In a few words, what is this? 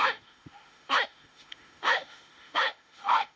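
dog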